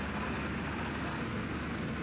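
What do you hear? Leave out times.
Farm tractors' diesel engines running steadily while harvesting sugar beet.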